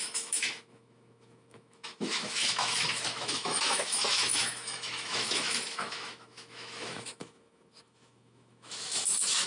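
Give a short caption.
A pug and a Boston terrier playing rough: dog noises and scuffling as they chase and wrestle, in three bouts with short pauses between them.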